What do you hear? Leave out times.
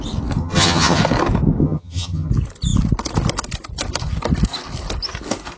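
Wind rumbling on the microphone, with many small clicks and scratches as ground squirrels handle biscuits and scrabble on a plastic toy truck and its bowl.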